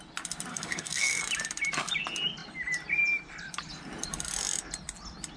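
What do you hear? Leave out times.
Fishing reel clicking in quick bursts while a hooked carp is being played, with a bird chirping a few times.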